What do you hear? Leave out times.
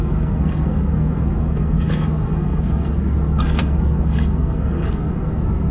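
Mouth sounds of chewing a potato-crusted mozzarella corn dog, scattered soft wet clicks and crunches, over the steady low hum of the car running.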